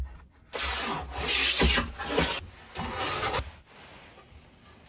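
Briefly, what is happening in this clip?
Hand plane shaving a wooden board clamped in a bench vise.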